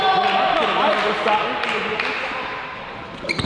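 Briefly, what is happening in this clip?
A basketball being dribbled on a hardwood gym floor, with voices talking in the background.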